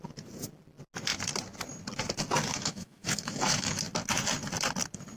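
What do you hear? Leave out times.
Plastic and foil snack wrappers crinkling and rustling in stretches, with many small clicks and taps as packets and sweets are handled and set down on a plastic plate.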